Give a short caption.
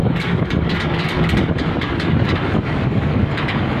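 Moving truck heard from inside its cab: steady engine drone and road noise, with frequent short rattles.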